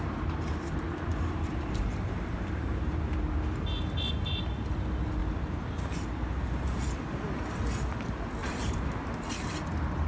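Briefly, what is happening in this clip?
Steady low rumble of city traffic with some wind on the microphone.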